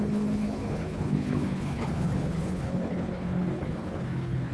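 Motor vehicle engines running, the low hum shifting in pitch a few times as they rev up and down.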